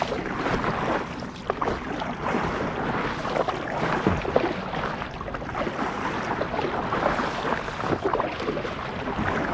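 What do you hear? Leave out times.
Water splashing and lapping against a paddle board as a double-bladed paddle dips in and out, with wind buffeting the microphone.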